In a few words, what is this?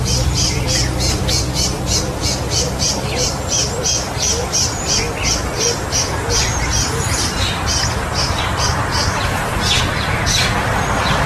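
bird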